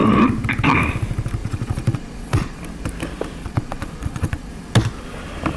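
Computer keyboard keystrokes, a scatter of light taps as text is edited, with two sharp, louder key clicks about two and a half seconds apart.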